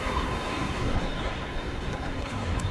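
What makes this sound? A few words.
metal utensils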